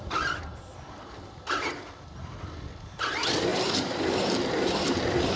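ARRMA Outcast 8S RC truck at full throttle inside a concrete pipe: its motor whines and its tyres run around the concrete wall. The sound starts loud about three seconds in and holds steady.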